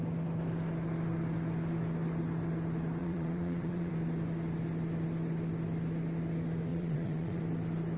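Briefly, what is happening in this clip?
Grain-processing machine running steadily: a loud, even mechanical hum with one strong low tone that never changes.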